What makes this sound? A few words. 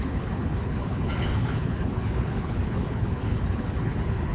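traffic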